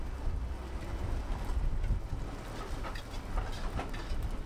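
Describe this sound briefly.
Gas wok burner running with a steady low rumble.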